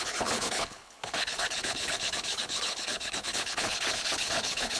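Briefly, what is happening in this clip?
Charcoal and fingertips rubbing and scratching on a sketchbook page of newspaper collage, as the drawing is drawn in and blended. Long scratchy strokes are broken by brief pauses.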